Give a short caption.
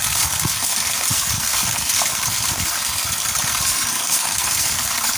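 A stream of water from a garden hose pouring and splashing steadily onto a person bent beneath it, with irregular low thuds as it lands.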